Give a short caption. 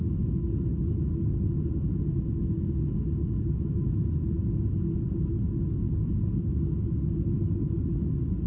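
Boeing 777-200ER cabin noise: a steady, loud rumble of engine and airflow noise heard from inside the passenger cabin, with a faint constant hum.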